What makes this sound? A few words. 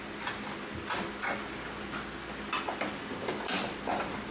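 ratchet wrench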